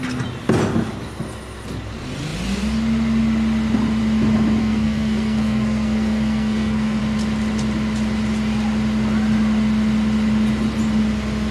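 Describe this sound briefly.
Crane Carrier (CCC) garbage truck's diesel engine.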